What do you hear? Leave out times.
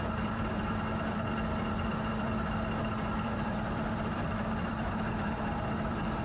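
MTU Friedrichshafen 20V4000 twenty-cylinder diesel prime mover of a CRRC SDA1 locomotive running steadily, heard from inside its engine room, with a strong steady hum.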